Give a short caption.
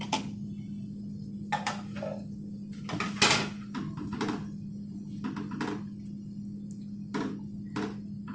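A spatula stirring mutton curry in a non-stick kadhai, knocking and scraping against the pan in irregular clicks, over a steady low hum.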